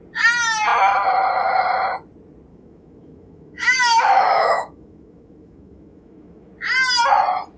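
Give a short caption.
Snow leopard calling.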